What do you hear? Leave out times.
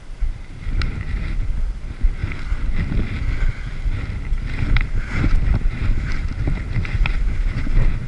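Skis, 2013 Blizzard Bonafides, hissing and scraping through snow, swelling and fading with each turn, over wind rumbling on the microphone, with scattered sharp clicks.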